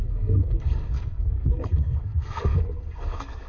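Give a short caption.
Underwater water ambience.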